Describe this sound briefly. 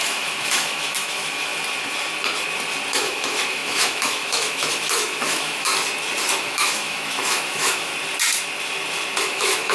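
Metal spatulas clinking and scraping on the stainless-steel cold plate of a rolled ice cream machine, in quick irregular strokes, as the ice cream mix is chopped and spread thin. A steady high whine runs underneath.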